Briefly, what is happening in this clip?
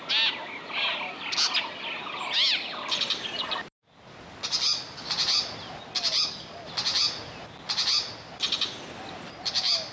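Burmese shrike calling: a run of varied chattering, gliding notes.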